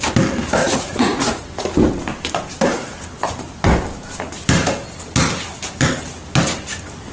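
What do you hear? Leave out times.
A basketball being dribbled on a concrete patio.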